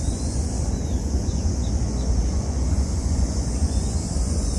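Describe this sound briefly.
A steady, high-pitched insect drone throughout.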